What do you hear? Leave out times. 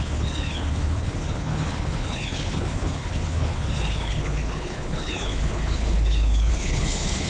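Small birds chirping: many short, downward-sliding high notes repeated over and over, over a steady low rumble.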